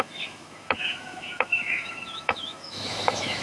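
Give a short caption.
Kitchen knife dicing cheese on a wooden chopping board.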